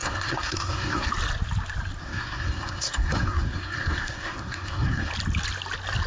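A handheld can opener being worked around the lid of a surströmming tin, giving a few sharp metal clicks as it cuts. Behind it is a steady rushing background.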